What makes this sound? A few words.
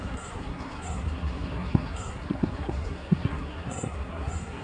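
footsteps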